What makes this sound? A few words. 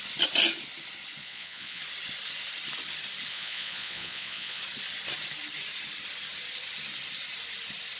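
frying onions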